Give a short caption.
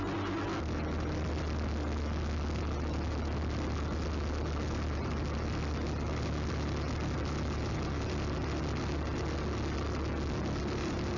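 Ultralight trike engine and propeller running steadily, loud, with wind rushing over the wing-mounted microphone.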